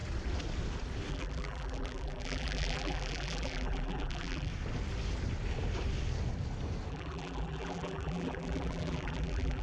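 Gusty wind buffeting the microphone over the steady hiss and splash of water rushing past a Mistral One Design windsurf board sailing at speed. The spray hiss swells for a second or so about two seconds in.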